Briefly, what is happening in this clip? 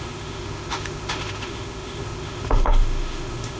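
A few faint clicks.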